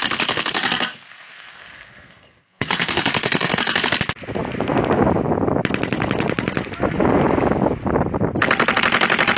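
M240B 7.62 mm belt-fed machine gun firing four bursts of automatic fire, the last and longest about two seconds, with quieter rumbling gunfire sound filling the gaps between the later bursts.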